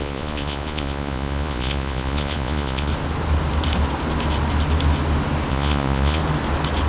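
A cat grooming itself, its tongue making quick, irregular soft clicks as it licks its fur, over a faint low rumble.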